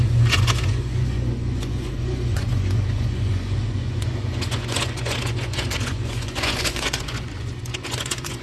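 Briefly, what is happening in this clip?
Seasoning rub being shaken and sprinkled onto a raw bacon-wrapped roll, with crinkling of the parchment paper and scattered crackly taps.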